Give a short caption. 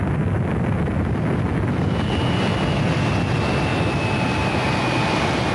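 Rocket sled's rocket motors firing in a loud, steady roar.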